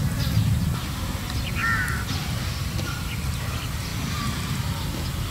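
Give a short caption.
Outdoor ambience: a steady low rumble with a few short, high animal calls.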